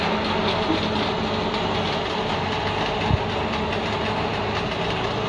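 Machinery on a precast beam yard running steadily with a hum, with a single knock about three seconds in.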